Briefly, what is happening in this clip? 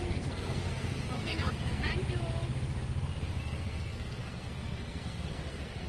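Street traffic.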